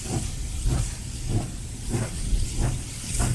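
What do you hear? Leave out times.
SY-class 2-8-2 steam locomotive working a loaded coal train, with a steady rhythm of exhaust beats over a low rumble and steam hissing.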